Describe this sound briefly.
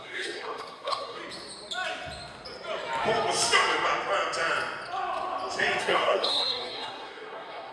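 A basketball being dribbled and bounced on a hardwood gym floor during play, mixed with indistinct voices echoing in the large hall.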